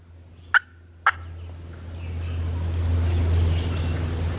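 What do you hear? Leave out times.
Turkey yelping: several single clucks.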